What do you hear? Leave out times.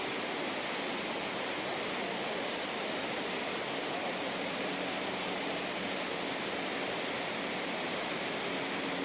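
Steady rush of flowing river water, an even noise that holds at the same level throughout.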